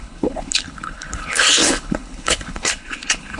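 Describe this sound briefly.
Close-up eating sounds: irregular chewing and crunching.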